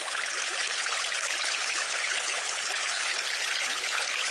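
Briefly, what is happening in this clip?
Aquarium air bubbling: a steady, dense stream of small bubbles, full of tiny rising blips, with no pauses.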